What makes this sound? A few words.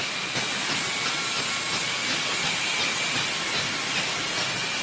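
circular saw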